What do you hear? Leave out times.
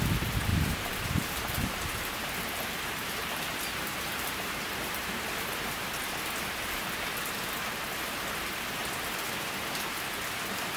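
Steady rain falling on a pond and the trees and grass around it, an even hiss of many drops.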